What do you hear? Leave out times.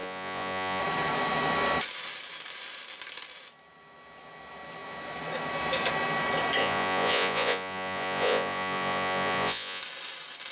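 MIG welding arc crackling and sizzling in several runs that stop and start.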